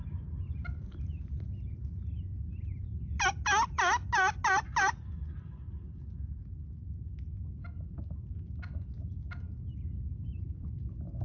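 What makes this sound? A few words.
turkey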